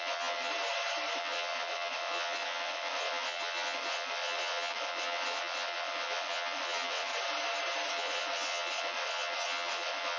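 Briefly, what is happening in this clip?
Cooling fans of a Silverfish 28MH Litecoin ASIC miner running steadily while it mines: an even, loud rush of air with a steady low hum and a higher whine held inside it.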